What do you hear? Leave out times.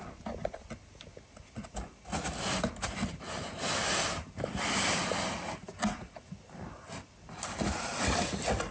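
Hands handling and opening a cardboard box.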